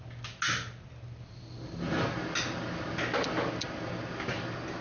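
A hand-held propane blowtorch being lit: a sharp click about half a second in, then the steady hiss of the burning gas from about two seconds in, with a few more clicks over it.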